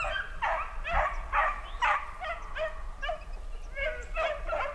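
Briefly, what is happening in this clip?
A pack of beagles baying while running a rabbit's track.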